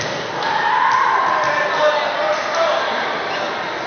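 A volleyball bouncing a few times on a hardwood gym floor, each bounce a short knock. Voices of players and spectators echo through the large gym.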